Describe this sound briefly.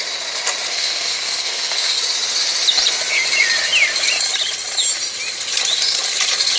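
Birds chirping in a garden.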